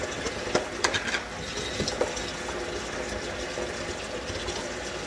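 Kitchen tap running into the sink during dishwashing, with a few light clinks of dishes in the first two seconds.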